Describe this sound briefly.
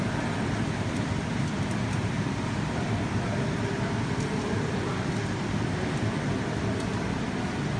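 Steady mechanical hum and rumble of an automatic fresh pho noodle production line running, its motors driving the mesh conveyor belts and rollers.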